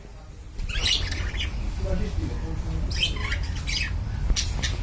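Pet budgerigars chirping and squawking in short, scattered calls, starting about a second in, over a low steady background rumble.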